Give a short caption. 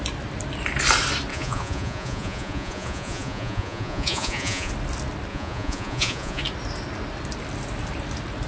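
Eating of braised pork knuckle.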